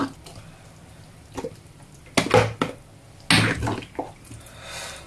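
A ladle knocking and scraping against a cooking pot as thick okra soup is scooped out, with soft wet plops of soup. A handful of separate sharp knocks, the two loudest in the middle.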